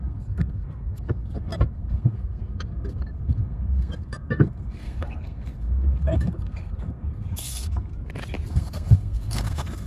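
Light metal clicks and knocks as a camshaft is lifted out of the aluminium cylinder head of a Peugeot/Citroën 1.6 HDi diesel, then paper towel rustling as the head is wiped, over a low steady rumble.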